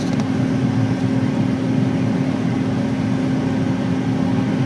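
Small electric motor of a rotating display turntable humming steadily, with one constant low tone over a soft even whir.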